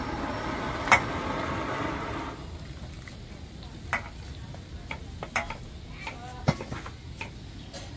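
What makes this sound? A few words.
frying pan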